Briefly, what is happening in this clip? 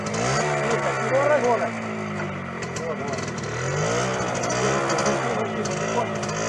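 Small motorcycle engine revving up and down under load as the bike is pushed and ridden through a shallow stream at a washed-out bridge.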